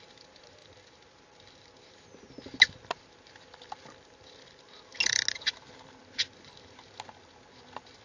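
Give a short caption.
Eating sounds: a wooden spoon and chopsticks clicking and scraping against a ceramic bowl.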